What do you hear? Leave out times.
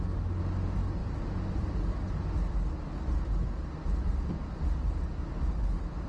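Steady low engine and road rumble of a car as heard from inside the cabin, as it pulls away and drives along.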